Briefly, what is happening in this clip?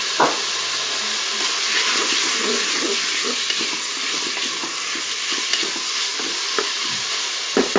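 Pork pieces sizzling as they brown in hot olive oil in a Cookeo multicooker bowl, stirred with a wooden spatula that scrapes and clicks against the bowl.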